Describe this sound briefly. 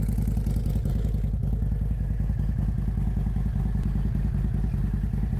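Harley-Davidson Road Glide Special's Milwaukee-Eight 114 V-twin running through a newly fitted Sharkroad aftermarket exhaust, idling steadily.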